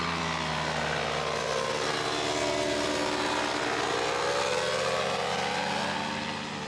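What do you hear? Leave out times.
Propeller engine of an ultralight flying machine, such as a powered paraglider, droning overhead.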